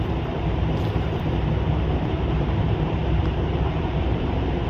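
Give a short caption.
Steady low rumbling background noise, with a few faint soft rustles of a hand working damp maize flour and water in a steel bowl.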